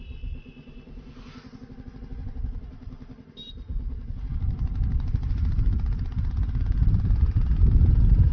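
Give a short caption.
Royal Enfield Meteor 350's single-cylinder engine and exhaust heard from the saddle while riding.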